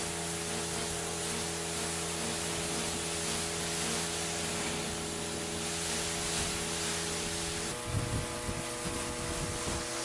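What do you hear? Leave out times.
Pressure washer lance spraying water, rinsing a driveway, over the steady hum of the pressure washer's engine and pump.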